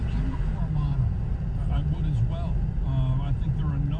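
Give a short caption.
Steady low road and engine rumble heard from inside a car cruising on a freeway, with indistinct talking under it.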